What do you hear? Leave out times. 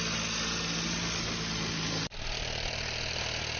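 Modified Ford 3600 tractor's engine running steadily as it drives off.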